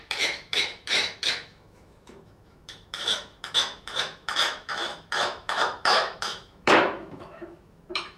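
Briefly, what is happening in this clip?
Sharp clicks and knocks of hard plastic toy parts being handled and fitted together by hand.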